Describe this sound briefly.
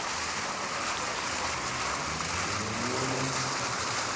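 Fountain jets splashing steadily into a stone basin, an even rush of falling water.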